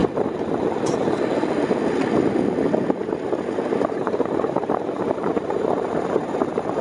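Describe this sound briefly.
Arno Silence Force 40 cm electric fan running at its lowest speed.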